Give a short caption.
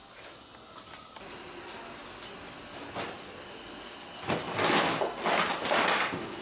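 Empty glass beer bottles clinking inside cardboard cases as the cases are carried and set down on the metal cargo bed of an electric tricycle, with knocks, thuds and cardboard scraping.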